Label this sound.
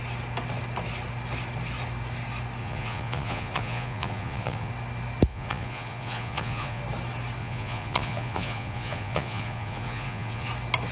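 stirring seeds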